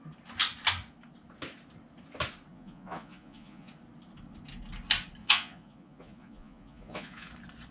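Scattered sharp clicks and knocks from hands handling equipment on a workbench, about nine at uneven intervals, over a faint low steady hum.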